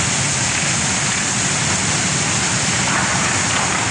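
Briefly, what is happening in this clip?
Coal pouring steadily from a shiploader's conveyor spout into a ship's steel cargo hold: an even, unbroken rush like heavy rain.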